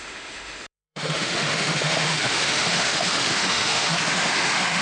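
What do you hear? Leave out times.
Light rain falling steadily.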